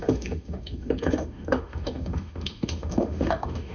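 Sauce-coated meatballs sliding out of a stainless steel mixing bowl into a slow cooker crock: a string of soft wet plops and taps, with one louder tap about three seconds in.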